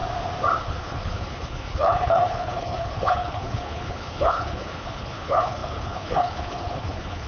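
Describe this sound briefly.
Coyote barking.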